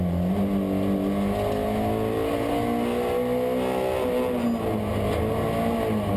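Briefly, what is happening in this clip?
Hill-climb race car's engine heard from inside the stripped, roll-caged cabin, running hard at high revs.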